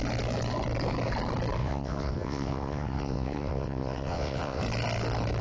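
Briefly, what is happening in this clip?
Motorcycle riding at a steady cruising speed: engine running with a steady low hum, and wind and road noise rushing over the onboard camera's microphone.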